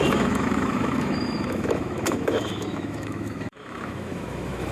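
Steady outdoor background noise with a few light clicks and a short high beep about a second in, as an electric scooter's dashboard is switched on. The sound cuts out for a moment about three and a half seconds in.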